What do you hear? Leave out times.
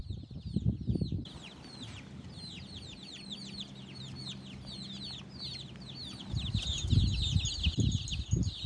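Chicks peeping continually.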